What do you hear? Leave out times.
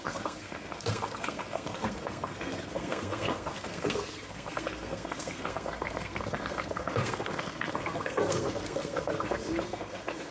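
A pot of goat meat soup at a rolling boil, bubbling steadily, while a wooden spoon is worked through it.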